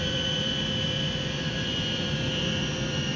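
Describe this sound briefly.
Tu-154 jet engines heard from inside the cabin on final approach.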